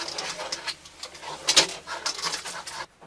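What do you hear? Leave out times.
Oil-painting tools dabbing and scraping thick paint.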